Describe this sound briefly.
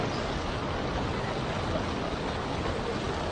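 Steady, loud rushing noise of storm wind and sea water against a ship in rough seas.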